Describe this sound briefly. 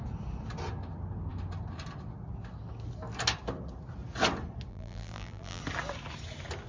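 A few scattered light clicks and knocks.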